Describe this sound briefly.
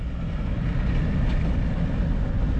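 Road and wind noise of a van cruising at highway speed.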